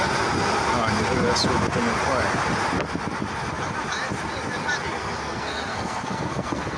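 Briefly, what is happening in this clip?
Steady outdoor noise at a lakeshore, mostly wind on the microphone with traffic behind it and faint voices of people nearby.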